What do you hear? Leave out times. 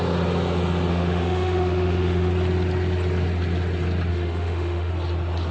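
Case IH Puma 140 tractor's six-cylinder diesel engine running steadily under load while pulling a disc harrow through the soil.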